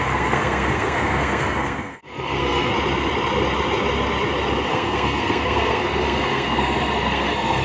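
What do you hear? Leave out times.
Tractor-driven paddy thresher running steadily under load.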